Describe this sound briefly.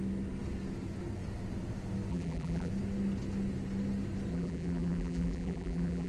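Kubota M7172 tractor's four-cylinder diesel engine running steadily under ploughing load, heard from inside the cab as a constant deep drone with a strong hum.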